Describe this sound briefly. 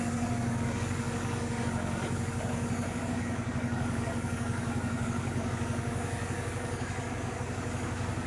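The diesel engine of an ACE 14XW hydra crane runs steadily, heard from inside the operator's cab.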